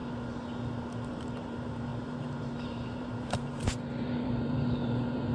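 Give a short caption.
Sharp irregular clicks and taps from a female northern cardinal's beak and feet on a clear plastic window feeder as it eats seed, with faint distant bird chirps. Under it all runs a steady low hum of city background noise.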